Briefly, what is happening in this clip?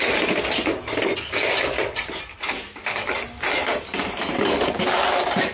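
Irregular clattering and rustling of materials being handled, with many small knocks and clicks.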